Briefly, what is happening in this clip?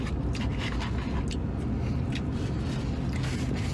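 A man chewing a large mouthful of meat sandwich: faint, scattered wet mouth clicks and smacks over a low steady hum.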